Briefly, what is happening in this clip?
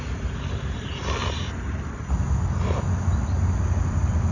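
A steady, high-pitched chorus of insects trilling in summer woodland, with a few faint chirps.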